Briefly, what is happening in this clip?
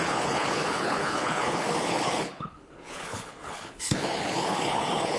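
Handheld gas torch burning with a loud, steady hiss as it toasts mini marshmallows.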